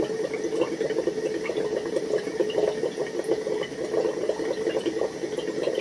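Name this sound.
gas bubbling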